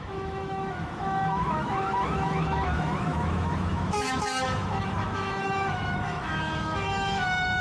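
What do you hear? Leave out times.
A convoy of tractors and other vehicles driving past with engines running, horns tooting again and again, and held horn notes at several different pitches.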